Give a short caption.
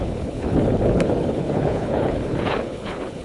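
Wind rushing over the microphone of a camera on a moving bicycle, with a low road rumble.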